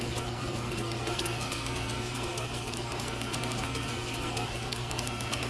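Small electric motor of a miniature toy concrete mixer running steadily, a constant hum with a light, fast rattle of its drive.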